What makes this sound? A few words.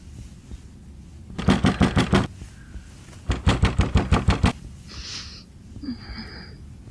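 door knocking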